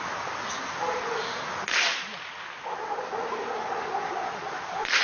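Two blank-pistol shots about three seconds apart, each a sharp crack with a short echo: the gunfire test fired during IPO heelwork to check the dog's calm under gunfire.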